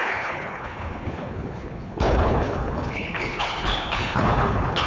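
Table tennis rally: a sudden thud about two seconds in, then the ball clicking off bats and table in quick succession, echoing in the sports hall.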